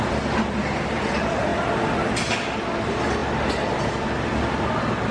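Haas wafer production line running: a steady, loud machinery drone with a low hum from the conveyors and drives, broken by a few sharp clicks.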